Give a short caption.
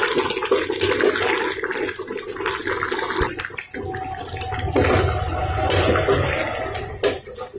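Slotted steel spatula stirring a thick simmering tamarind curry in a stainless steel pan: a wet bubbling and stirring sound with a few sharp clinks and scrapes of metal on the pan.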